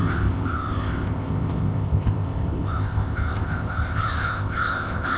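Birds calling in a run of short repeated notes, a few each second, sparse for a couple of seconds after the start and coming thickly from about halfway through, over a faint low steady rumble.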